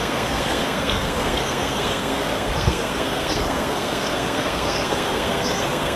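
Steady outdoor background hiss with faint, short high bird chirps now and then.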